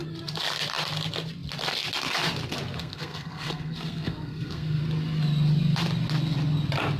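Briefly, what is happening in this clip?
Plastic parcel wrapping and packing tape crinkling and tearing as a package is cut open with scissors and pulled apart by hand. A few sharp snips come early.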